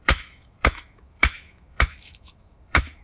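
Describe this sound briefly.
Hatchet chopping into a split stick of wood, shaving kindling curls from it.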